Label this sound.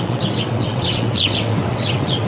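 bird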